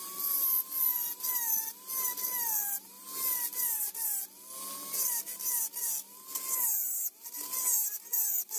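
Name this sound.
rotary tool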